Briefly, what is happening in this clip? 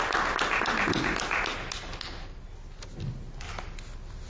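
Congregation applauding.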